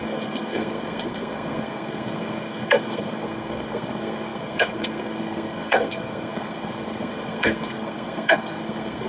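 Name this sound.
clicks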